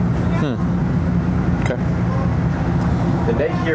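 Steady low rumble of a Washington Metro rail car standing still, its onboard equipment running, with brief voices over it.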